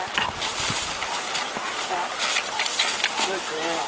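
Horse walking on dry dirt, its hooves giving irregular soft steps and clicks. A short wavering call sounds near the end.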